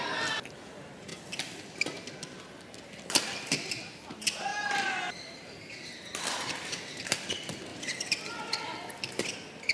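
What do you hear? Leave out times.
Badminton rallies in an indoor hall: sharp cracks of rackets striking the shuttlecock, one after another, with the short squeal of shoes on the court surface a few times and a low crowd murmur underneath.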